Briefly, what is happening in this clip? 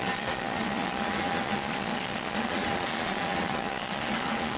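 Steady mechanical hum and hiss with a thin steady high tone over it, and a few faint clicks.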